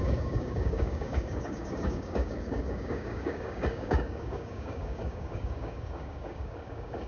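Meitetsu electric train pulling away from the platform: its rising motor whine fades out in the first half-second, then its wheels clack over the rail joints as it grows fainter.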